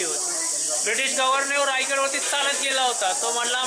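A man talking continuously, his voice sliding down in pitch in a short pause near the start, over a steady high-pitched hiss.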